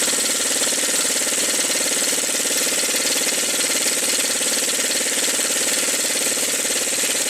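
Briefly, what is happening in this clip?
Impact wrench hammering steadily as it runs a lug nut down a new wheel stud, drawing the stud through the hub flange.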